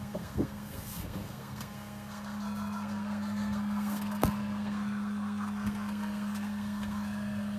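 Steady machine hum of the tractor and squash harvest conveyor running, growing louder about two and a half seconds in. A few thumps come near the start and one sharp knock about halfway.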